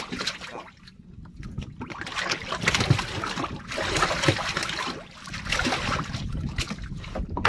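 Water splashing against a small wooden fishing boat, with a sharp splash right at the start as a hooked pike conger (ikan malong) thrashes at the surface. Further stretches of splashing and sloshing follow over a low wind rumble on the microphone.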